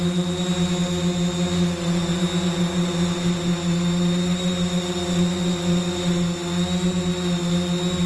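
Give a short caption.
3DR X8 octocopter's eight electric motors and propellers running at a steady hover, a loud whine that holds one pitch, heard from the camera mounted on the drone itself.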